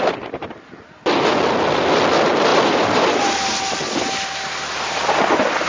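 Thunderstorm wind gusting hard across the microphone, a loud rushing noise that drops away briefly just after the start and comes back abruptly about a second in. A faint steady tone sounds for about a second and a half in the middle.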